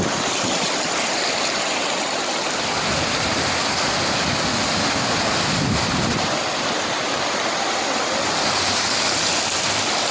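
Steady rush of floodwater with cars ploughing through it, swelling about eight and a half seconds in as a car pushes through the water. Brief low bumps of wind or handling on the microphone at the start and about five and a half seconds in.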